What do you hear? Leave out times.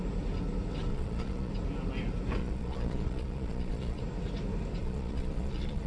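Semi truck's diesel engine and road noise inside the cab while driving, a steady low rumble.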